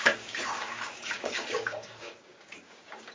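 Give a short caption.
Bathroom sink tap running, with hands splashing quickly and unevenly under the stream.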